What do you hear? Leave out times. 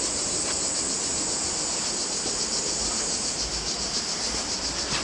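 A steady, high, pulsing insect buzz, with a low rumble of wind and movement on the microphone underneath.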